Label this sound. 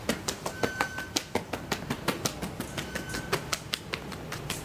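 massage slaps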